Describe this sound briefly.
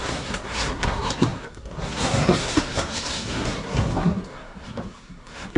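Footsteps crunching and rustling over a heap of cardboard boxes, paper and household debris, with irregular crackling, scraping and knocks.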